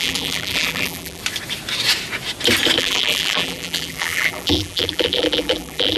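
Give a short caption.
Thread being pulled through shell cordovan leather while hand saddle-stitching.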